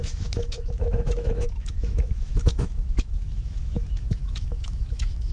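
Close-up chewing and crunching of grilled pork knuckle: irregular wet clicks and smacks of eating over a steady low rumble.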